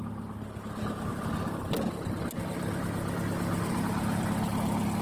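1958 Bedford CA minibus engine idling steadily, with two brief clicks about two seconds in.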